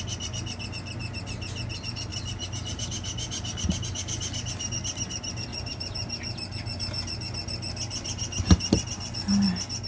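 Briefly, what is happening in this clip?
A steady high-pitched trill at two pitches over a low hum, broken by a few sharp clicks from dissecting instruments being handled.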